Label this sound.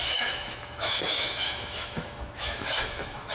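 breathing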